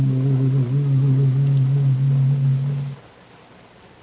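A cappella voices holding a final low, steady note, cutting off about three seconds in and leaving faint room noise.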